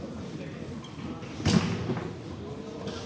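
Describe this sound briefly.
Foosball play on a Garlando table.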